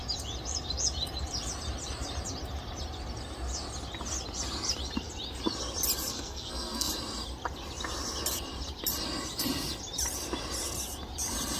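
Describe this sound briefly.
Small birds chirping outdoors over a steady low rumble of background noise, with a faint low note repeating evenly through the first part.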